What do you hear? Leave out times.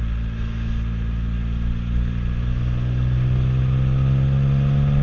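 Can-Am Spyder F3-S three-wheeled roadster's inline three-cylinder engine running while riding.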